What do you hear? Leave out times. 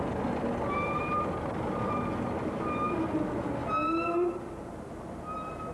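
Diesel engine of a DAF 2800 heavy tractor unit running low and steady as it crawls along hauling a wide load.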